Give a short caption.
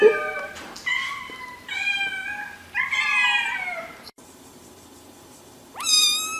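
Cats meowing. A run of varied, gliding meows comes first.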